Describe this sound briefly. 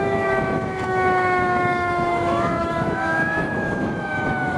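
Fire truck siren wailing, its pitch falling slowly and steadily.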